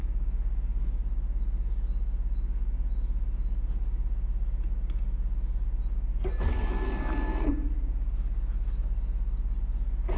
Cabrera d'Anoia, Barcelona, Spain - 2014-04-17 Calafou: Bookscanner
A DIY Bookscanner in operation at the Calafou Hacklab. The scanner was designed by Voja Antonic for the Hack The Biblio project.
Soundman OKM II Classic Studio -> Olympus LS-11
17 April 2014